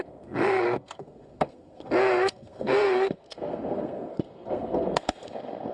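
Duck call blown in four short quacks about a second apart, calling ducks back toward the decoys. A few sharp clicks follow near the end.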